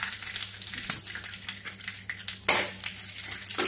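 Cashews, almonds and curry leaves sizzling in hot oil in a kadhai, a steady hiss with many small crackles. About two and a half seconds in the sizzling suddenly gets louder.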